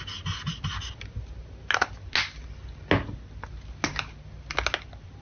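Posca paint-marker tip scrubbing on a surfboard in quick back-and-forth strokes for about a second and a half, about five strokes a second. Then come several separate sharp clicks and taps from the pens being handled, the loudest near the middle.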